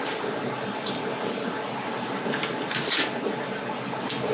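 A steady low hiss of room noise with four scattered clicks from a computer keyboard and mouse: one about a second in, two close together about three seconds in, and one near the end.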